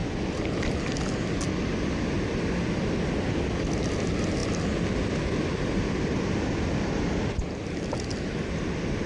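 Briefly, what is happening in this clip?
Steady rush of water pouring through the dam's spillway gates, with wind buffeting the microphone.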